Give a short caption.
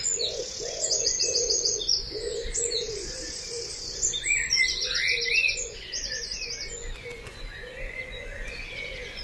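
Songbirds singing, with many high, fast, repeated trills and chirps.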